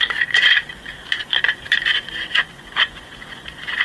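Hard plastic toy vehicle parts clicking and clattering as they are handled and fitted together: a string of sharp, irregular taps.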